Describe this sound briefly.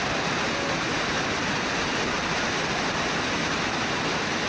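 Steady, even rush of the Brooks River flowing over and below Brooks Falls.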